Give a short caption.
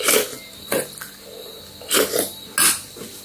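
Close-up eating mouth sounds: about eight short smacks, sucks and throat noises spaced apart as someone chews and swallows rice and meat eaten by hand.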